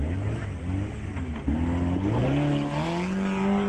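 Off-road 4x4's engine revving hard under load, its pitch climbing and getting louder from about one and a half seconds in, then held high.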